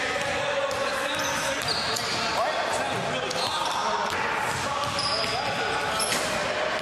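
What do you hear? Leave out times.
A basketball dribbled and bounced on a hardwood gym floor, with voices in the background.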